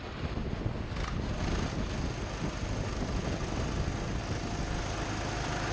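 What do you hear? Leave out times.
Rushing wind on an action camera's microphone as a go-kart drives at speed, with the kart's motor and tyres on the track underneath. A faint whine rises and falls a few times.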